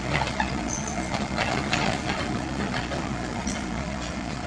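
Komatsu PC78US mini excavator's diesel engine running steadily as the machine travels on its crawler tracks, with irregular clicks and clanks from the track links.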